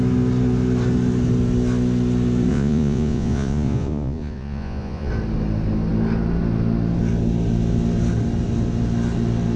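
Motor scooter engine running at a steady cruise, easing off about four seconds in and picking up again about a second later.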